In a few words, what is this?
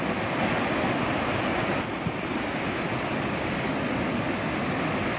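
ocean waves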